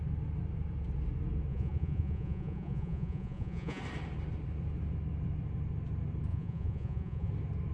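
Low, steady drone of a docked ferry's diesel engines idling, with a brief hiss about four seconds in.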